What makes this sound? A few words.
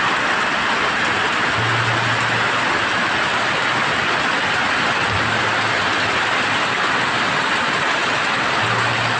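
rain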